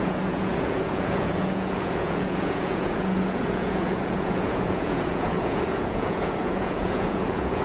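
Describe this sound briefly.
Bombardier R62A subway train pulling out of the station.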